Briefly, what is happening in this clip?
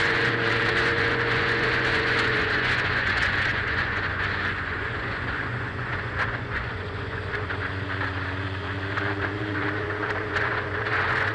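Motorcycle riding at speed, heard on board: loud wind rush and rattling buffeting over a steady engine note.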